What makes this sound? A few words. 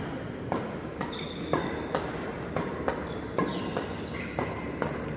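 badminton racket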